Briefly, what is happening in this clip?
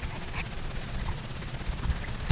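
Steady hiss from a mini helmet camera's microphone as the camera is moved about, with a few short handling knocks and rubs.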